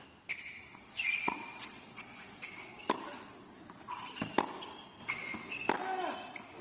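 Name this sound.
tennis ball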